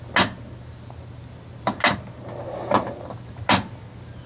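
Four sharp clicks at uneven intervals over a faint steady low hum.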